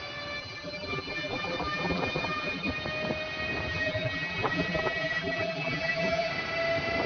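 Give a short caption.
ÖBB Taurus electric locomotive under way, its traction motors giving an electric whine of several tones that rise slowly in pitch as it gathers speed, over an uneven rumble.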